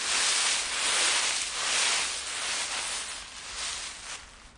Walking through dead leaves piled at the side of the path, at Brecon Promenade in November. Sound of a weir on the river Usk in the background. Recorded with a Tascam DR-05 with Deadkitten.
leaves, autumn